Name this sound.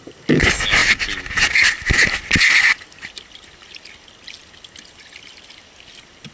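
water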